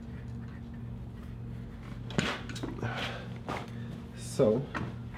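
Hands working soil and knocking against a plastic nursery pot: a sharp knock about two and a half seconds in, then a second or so of scraping and rustling. A low steady hum sits underneath.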